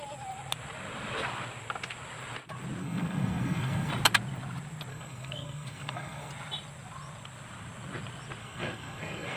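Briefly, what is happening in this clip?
Handling noise of a motorcycle's plastic tail fairing being fitted, with a few sharp plastic clicks and knocks over a low background rumble.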